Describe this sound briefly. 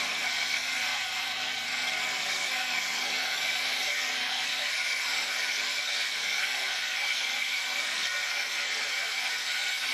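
Belt-driven circular sawmill blade, powered by a small gasoline engine, running steadily under load as it rips a log lengthwise into boards. The blade wobbles, not centred on its shaft.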